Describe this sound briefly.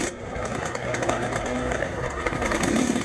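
Dirt bike engine revving hard and easing off over and over, its pitch rising and falling with the throttle.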